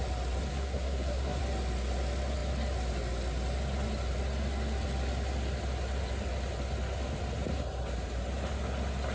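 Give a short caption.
Bulldozer's diesel engine running steadily under load with a deep rumble.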